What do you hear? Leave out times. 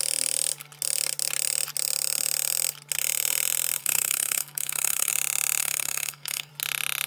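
Small hammer tapping paper against the cast flange of an 8-71 Roots blower, punching out a gasket template.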